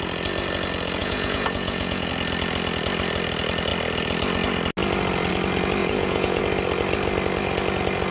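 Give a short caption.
Husqvarna 460 Rancher two-stroke chainsaw at full throttle, ripping a cedar log lengthwise in an Alaskan chainsaw mill.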